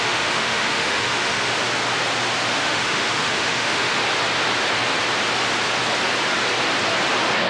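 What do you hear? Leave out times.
CB radio receiving long-distance skip signals. A steady hiss of band static runs throughout.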